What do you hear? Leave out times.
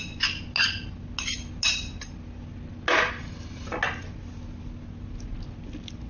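Metal spoon clinking against ceramic plates as rice is tipped out and food is spooned up.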